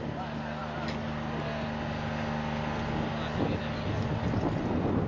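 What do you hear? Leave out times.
A large engine running steadily at constant speed, with voices of people around it.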